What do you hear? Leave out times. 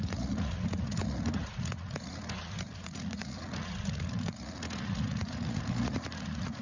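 Freshly rebuilt 22.4-litre Sunbeam Matabele V12 aero engine of the Sunbeam 1000hp running on a test run.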